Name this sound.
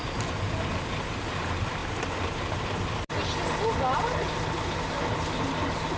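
street traffic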